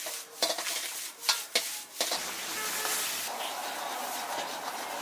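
Metal ladle knocking and scraping in a wok as egg fried rice is stir-fried, four sharp clangs in the first two seconds. Then a steady sizzle of greens frying hot in a wok over a gas burner, with a low rumble beneath.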